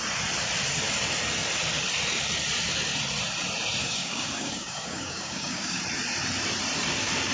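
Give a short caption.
Road traffic passing close by, buses, cars and motorcycles, with engine drone swelling and fading as each vehicle goes past.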